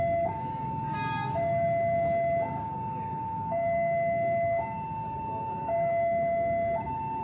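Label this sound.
level crossing alarm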